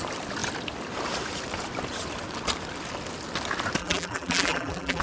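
River water running over a stony bank, with wind buffeting the microphone. Scattered short clicks and knocks sound through it, bunched around four to five seconds in.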